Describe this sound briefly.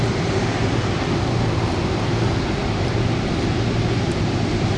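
Boeing 787-8 Dreamliner's GE GEnx turbofans running steadily at taxi power as the jet taxis: an even jet rumble and hiss with a steady low hum.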